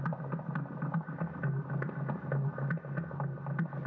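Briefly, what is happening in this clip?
A loud, steady low drone with a dense layer of sustained tones above it, crackling with frequent sharp clicks throughout: an experimental ambient soundscape.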